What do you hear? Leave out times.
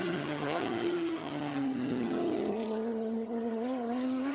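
Porsche 911 GT3 rally cars' naturally aspirated flat-six engines revving hard as they pass one after another. The pitch climbs through the gears and drops sharply on lift-off and downshifts into the corners.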